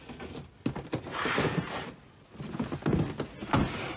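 Rummaging through clear plastic storage boxes on shelving. Items rustle for about a second, then a few knocks of the boxes being moved, the sharpest and loudest just before the end.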